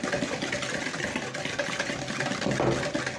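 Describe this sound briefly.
Wire balloon whisk beating powdered sugar into whipped egg whites by hand: a fast, steady swishing and rattling of the wires in the bowl, with a few sharper knocks against the bowl. The sugar is being whisked in until it dissolves.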